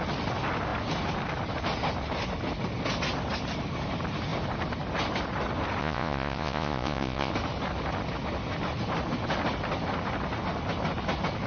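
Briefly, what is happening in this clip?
Indian Railways passenger coach running at speed, heard from its open door: a steady rumble of wheels on rail with repeated clickety-clack clicks over the rail joints.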